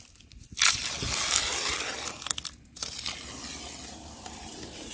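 Blue painter's masking tape being peeled off a boat's gelcoat in one long strip: a continuous tearing rip that starts about half a second in, with a brief break partway through.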